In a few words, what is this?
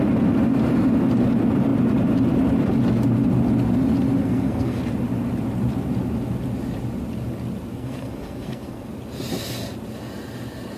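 car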